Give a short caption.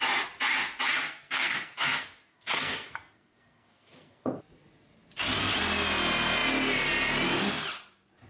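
Cordless drill driving long 3-inch wood screws through a wooden ledger into wall studs: quick start-stop squeezes of the trigger.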